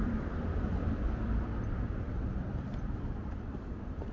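Road traffic on a city street: the low rumble of a passing vehicle's engine and tyres, slowly fading.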